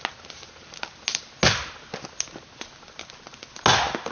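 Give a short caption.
Axe splitting frozen firewood on a chopping block.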